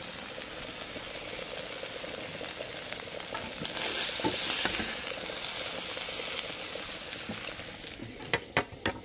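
Small boneless chicken pieces sizzling and being stirred in a hot kadai with no oil, cooking off the water they released on high heat. There are a few sharp knocks near the end.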